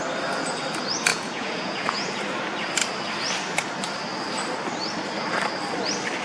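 Outdoor ambience: a steady faint hiss with short, high, rising chirps every second or two and a thin high whine in short stretches, plus a few sharp clicks.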